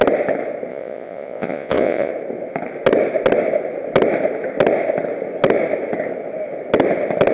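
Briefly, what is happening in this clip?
Aerial fireworks shells bursting in quick succession.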